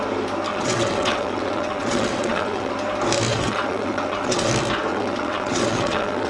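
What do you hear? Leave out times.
Elliott shaping machine running, its ram stroking back and forth as the tool takes roughing cuts in an aluminium block.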